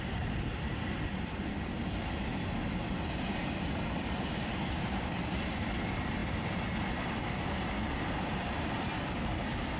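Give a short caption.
A Class 66 diesel freight locomotive passes.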